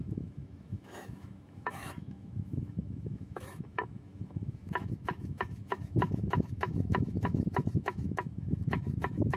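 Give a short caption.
Chef's knife chopping onion and green chilli on a wooden cutting board.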